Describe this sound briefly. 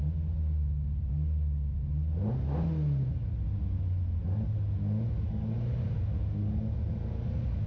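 Volvo 242 rally car's four-cylinder engine heard from inside the cabin, idling while waiting to start.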